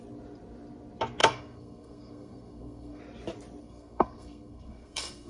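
A few quiet taps and clicks of a spoon against the batter bowl and griddle as small dots of pancake batter are spooned out, two close together about a second in, over a faint steady hum.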